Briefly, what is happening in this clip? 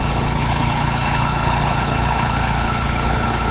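A small engine running steadily.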